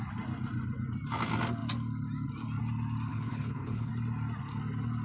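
Mercury 115 hp outboard motor idling steadily, with a brief hiss about one and a half seconds in.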